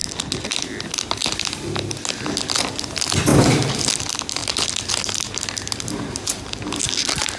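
Shiny plastic snack wrappers crinkling and crackling sharply as fingers handle them and work them open, with a brief dull rumble about halfway through.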